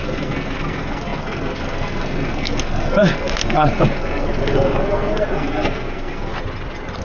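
A jeep engine idling, a steady low running sound, with a few indistinct voices briefly around the middle.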